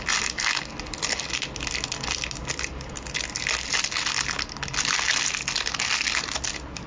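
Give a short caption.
Packaging being handled with scattered clicks and taps.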